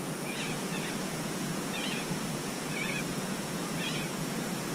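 A bird's short high chirping calls, repeating about once a second over a faint steady background hiss.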